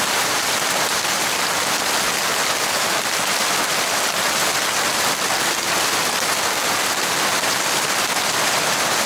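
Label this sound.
rain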